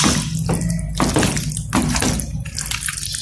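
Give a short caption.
A hand squishing and kneading raw bite-sized chicken breast pieces in black pepper sauce, chilli powder and salt.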